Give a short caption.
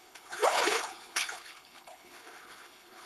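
Footsteps and scuffs of someone walking through a narrow rock mine tunnel: a few irregular steps.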